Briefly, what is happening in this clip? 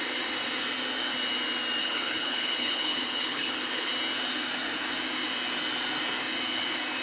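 Electric hand mixer running on high, its beaters whipping cream cheese, eggs and sugar in a glass bowl.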